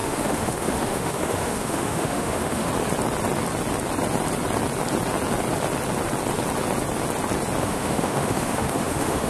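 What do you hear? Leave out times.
Heavy rain falling steadily on a wet paved road and the grass and rice fields beside it, an even hiss with no letup.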